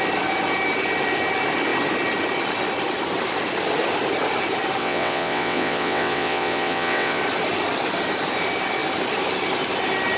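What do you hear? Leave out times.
Barberan PL 32 profile wrapping machine running steadily as a wooden profile feeds through its rollers: an even mechanical hum with faint whining tones.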